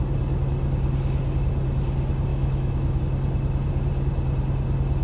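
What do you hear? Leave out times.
Hino Rainbow medium-size bus's diesel engine idling steadily while the bus stands still.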